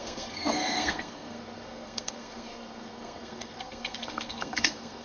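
Scattered clicks of a computer mouse and keyboard: a sharp click at the start, a few light clicks about one and a half seconds in, and a quick run of clicks near the end. Under them is the faint steady hum of the running PC.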